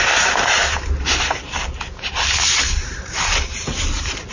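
Paper pages of a handmade journal rustling and sliding as they are handled and turned, with a few light taps.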